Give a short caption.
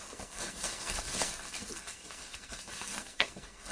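Black plastic wrapping on a parcel crinkling and crackling as it is handled and pulled open, in irregular sharp crackles.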